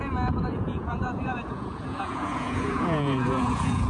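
A man's voice speaking, fainter and farther off than the main narration, in short phrases over a steady background hiss of outdoor noise.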